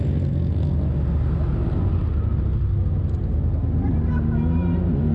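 ATV engine running steadily at idle, with a man talking over it in the latter part.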